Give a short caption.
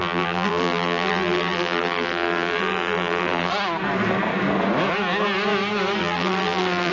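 Several 125cc two-stroke motocross bikes racing, their engines revving up and down over one another.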